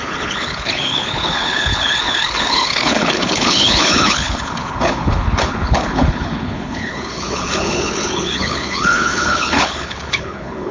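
Brushless electric motor of a Traxxas Slash 2WD RC monster truck whining under throttle. Its pitch sweeps sharply upward twice as it accelerates, with a few short knocks as the truck hits the dirt.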